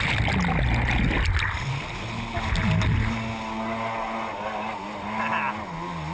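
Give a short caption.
Yamaha FX-1 stand-up jet ski's two-stroke engine revving up and down, with loud rushes of churning water and splashing as the ski dives under and resurfaces.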